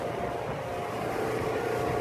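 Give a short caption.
Motorboat engine running steadily at speed, with wind buffeting the microphone.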